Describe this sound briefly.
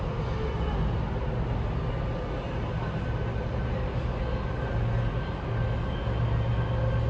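Inside a BART Legacy Fleet rapid-transit car as the train runs: a steady rumble with several faint, steady whining tones above it.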